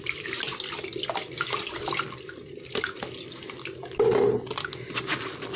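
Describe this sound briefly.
Water running and splashing in a plastic sieve of chopped onions in a stainless steel sink as the onions are rinsed and swirled by hand, with small clicks and splashes.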